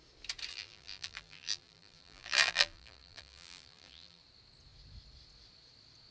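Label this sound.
rifle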